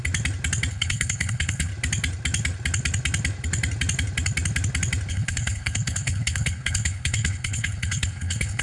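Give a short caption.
Harley-Davidson Sportster 883R's air-cooled V-twin idling steadily with a slow, loping three-beat rhythm, through Vance & Hines Short Shots Staggered exhaust pipes. The lumpy three-beat idle comes from tuning with a Twin Tec module and an S&S E carburettor.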